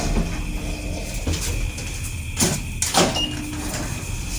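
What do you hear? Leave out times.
Elevator car doors sliding, with several short whooshing movements over a steady low hum.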